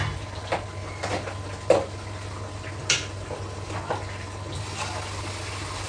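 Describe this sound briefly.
Kitchen cooking sounds over a steady low hum.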